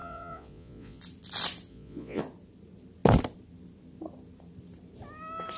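Tabby house cat meowing twice: a short meow at the start and a longer, drawn-out one about five seconds in, held on a steady pitch. In between come a few sharp thumps and rustles of handling, the loudest about three seconds in.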